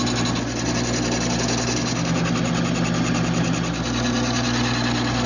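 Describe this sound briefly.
Wood lathe running with a steady motor hum while a turning tool roughs down a spinning apple wood blank, the cutting a continuous rough scraping over the hum. The blank is still out of round and slightly bowed, so this is the early rough-turning stage.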